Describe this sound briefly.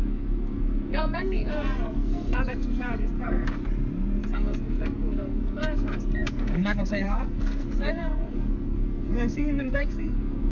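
Steady low hum of a parked car's engine idling, heard inside the cabin.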